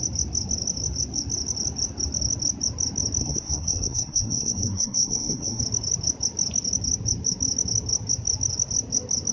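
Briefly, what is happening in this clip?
Crickets chirping in one continuous, rapidly pulsing high trill, with a faint low rumble beneath.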